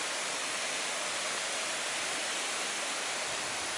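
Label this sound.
water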